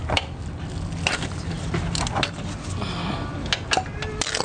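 Irregular metallic clicks and knocks of a ratchet and 17 mm socket working loose the oil drain bolt on a motorcycle engine.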